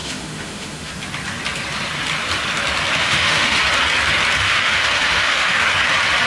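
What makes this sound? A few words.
model train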